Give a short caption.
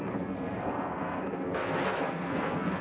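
JF-17 Thunder fighter's single Klimov RD-93 turbofan running overhead during a display flight: a loud, steady jet roar with a wavering tone that slowly shifts in pitch as the jet moves across the sky.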